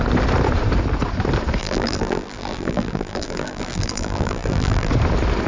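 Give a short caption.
Mountain bike ridden fast down a dirt trail: wind buffeting the microphone over the tyres rolling on dirt, with scattered clicks and knocks of the bike rattling over bumps.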